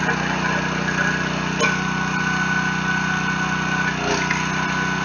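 Small gasoline engine of a 30-ton log splitter running steadily, with two short knocks, about two seconds in and a little after four seconds, as wood is set on the splitter.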